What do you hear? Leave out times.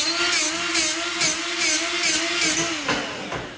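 Die grinder running at high speed.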